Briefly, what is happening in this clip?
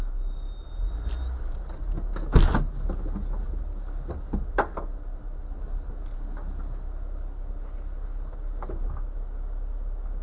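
Jeep engine running with a low, steady rumble as it crawls slowly through a tight rocky passage. Scattered knocks and clicks come and go.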